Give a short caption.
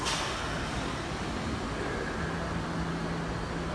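Kawasaki R68A subway train running through the underground station.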